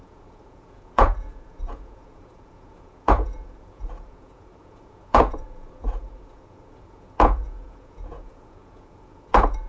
Sound effects > Objects / House appliances
CERMHndl-Blue Snowball Microphone, CU Bowl, Ceramic, Pick Up, Put Down Nicholas Judy TDC
A ceramic bowl picking up and putting down.